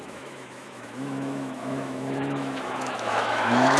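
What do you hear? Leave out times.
Rally car engine approaching on a snowy stage, revving hard and getting louder as it nears and passes.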